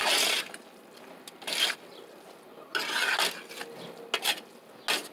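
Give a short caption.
Utensils scraping and tapping against a plastic tub in irregular short strokes, a few of them sharper and louder.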